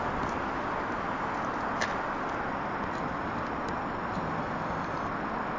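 Steady vehicle noise, a car running, with one short click about one and a half seconds in.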